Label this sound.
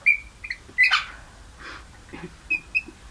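parrot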